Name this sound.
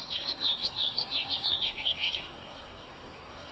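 songbird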